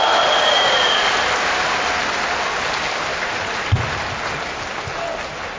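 Arena crowd applauding after a point in a table tennis match, dying away over several seconds. One sharp, low thump about three and a half seconds in.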